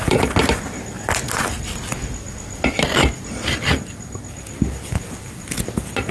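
Close-miked tearing and eating of crisp bhakri flatbread: irregular clusters of sharp crackles and crunches.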